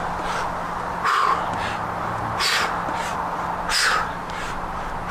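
Short, sharp exhales of breath, one with each squat side kick, about every second and a half: five in a row.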